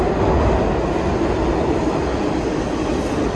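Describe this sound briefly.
New York City subway train running on the rails through the station.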